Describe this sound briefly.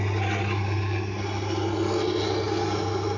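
Tormek water-cooled grindstone grinding the long curved bevel of a French curved scraper.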